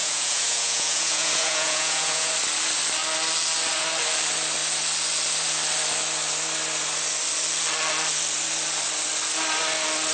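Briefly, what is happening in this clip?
A high-pressure water jet hisses against a fibreglass boat hull, blasting off barnacles and marine growth, over the steady hum of the pressure-washer pump.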